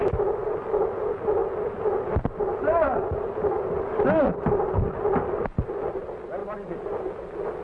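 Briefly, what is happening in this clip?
Ship's engine-room machinery running loud and steady.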